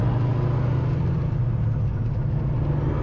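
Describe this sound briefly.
Detroit Diesel engine of a Peterbilt 379 semi truck running steadily.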